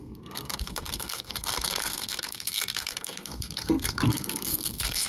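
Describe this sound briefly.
Pokémon booster pack wrappers of foil film crinkling and tearing as they are ripped open by hand, with irregular crackles and rustles.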